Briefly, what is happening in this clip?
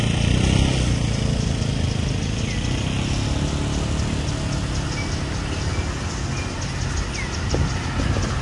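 Roadside outdoor ambience.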